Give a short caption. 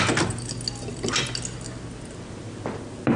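Butter foaming and crackling as it browns in a glass saucepan, stirred with a silicone spatula.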